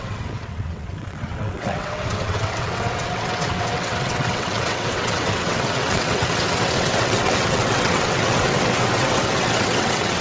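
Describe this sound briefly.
Kubota L4508 diesel tractor engine running steadily under load while it drives a straw roll baler.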